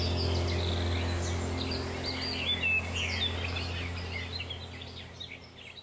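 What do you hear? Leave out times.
Bird chirps over a steady low hum.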